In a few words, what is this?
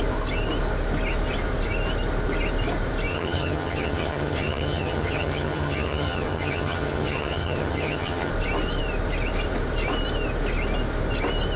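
vehicle engine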